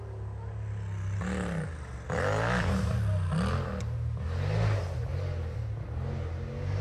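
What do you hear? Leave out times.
Off-road race buggy's engine revving hard, its pitch sweeping up and down again and again.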